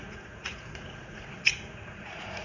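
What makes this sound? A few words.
snack wrapper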